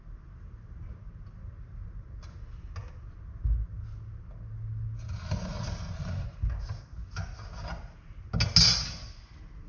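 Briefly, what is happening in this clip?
A marking knife scored across a wooden slab along a square, with a speed square and a steel ruler set down and slid on the wood: a scatter of short scratchy strokes and light knocks. A low steady hum runs underneath.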